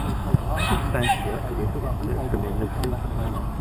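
Men's voices on a football touchline: a short exclaimed "oh" about a second in, with bits of laughter and chatter around it.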